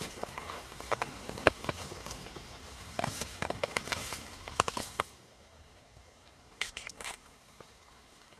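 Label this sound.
zipper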